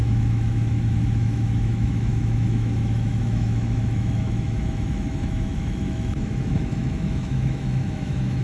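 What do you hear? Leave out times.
Jet airliner's engines heard from inside the cabin.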